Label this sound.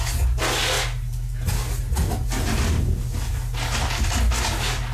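handling noise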